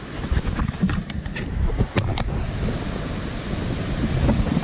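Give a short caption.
Ocean surf washing and foaming in the shallows, with wind buffeting the microphone in gusts.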